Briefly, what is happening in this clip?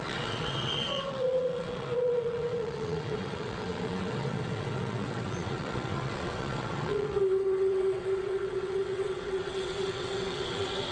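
Free-improvised jazz soundscape: a saxophone holds long notes that step down in pitch over a dense, noisy wash of sound from the rest of the band.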